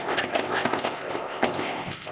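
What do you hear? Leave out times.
Gravel crunching steadily under movement across a gravel drive.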